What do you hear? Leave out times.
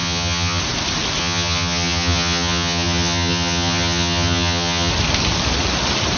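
Torrential Hurricane Harvey rain pouring down steadily, with water streaming off the edge of a balcony roof.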